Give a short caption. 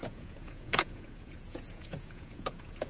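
Scattered small clicks and rustles of handling.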